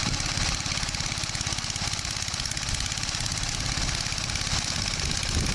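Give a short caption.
Olympia reaper-binder at work cutting wheat.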